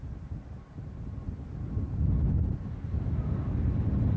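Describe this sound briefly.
Gusty wind buffeting the microphone over the distant running of an MC-21-300 airliner's Pratt & Whitney PW1400G geared turbofans as it flies past and comes in to land.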